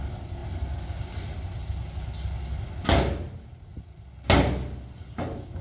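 Heavy diesel earthmoving machinery running steadily with a low rumble, broken by two loud, short bursts of noise about three and four and a half seconds in, each fading quickly, and a smaller one near the end.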